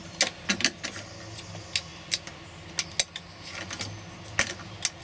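Crow's bill pecking and tapping at a wooden and plastic puzzle contraption: a dozen or so sharp, irregular clicks and knocks.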